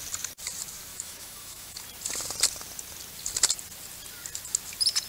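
Swift parrots at a small pool: a few soft pattering and splashing sounds, loudest about two and a half and three and a half seconds in, with brief high chirps scattered through, the clearest just before the end. Faint overall.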